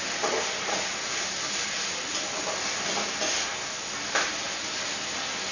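Cauliflower-tomato curry sizzling in a pan over a high gas flame, with a few strokes of a spatula stirring and scraping the pan.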